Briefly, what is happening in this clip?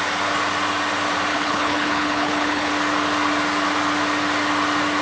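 Dust extractor running steadily after a saw cut: an even rushing hiss with a steady hum.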